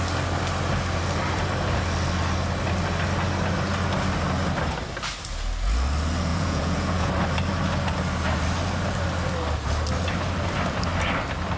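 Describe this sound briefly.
Case crawler dozer's diesel engine running hard as the blade pushes dirt and brush.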